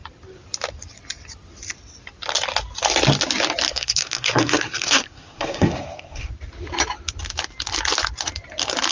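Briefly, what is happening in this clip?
Rustling and crinkling of paper and clear plastic packaging being handled, in two spells of quick crackles and small clicks with a near-silent pause between.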